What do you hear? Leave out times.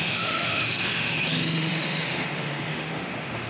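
Small electric radio-controlled car's motor whining, its pitch rising and falling as it drives.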